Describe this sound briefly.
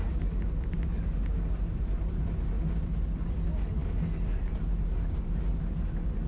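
Cabin noise inside an Airbus A319 rolling along the runway after landing.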